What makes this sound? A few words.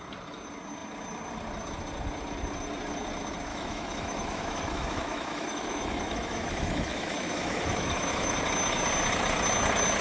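dump truck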